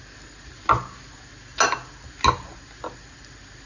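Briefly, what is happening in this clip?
Metal potato masher knocking against a glass mixing bowl while mashing boiled potatoes with butter.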